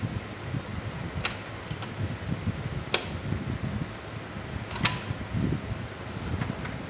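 Three sharp clicks from a hand working the front of a Siemens WL air circuit breaker, spaced about one and a half to two seconds apart, the last one loudest. They sit over a steady fan-like hum.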